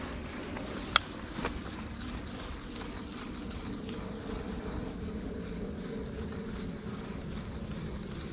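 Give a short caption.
A Daiwa Tatula TW100 baitcasting reel in use on a cast and retrieve.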